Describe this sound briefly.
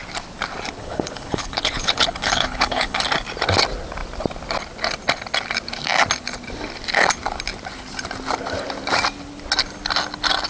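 Hands handling a paper packet and camping gear.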